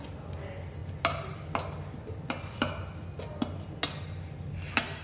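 Metal spoon clinking and scraping against a stainless steel puppy saucer bowl while mashing soaked kibble into mush. It makes irregular sharp clicks, a couple a second.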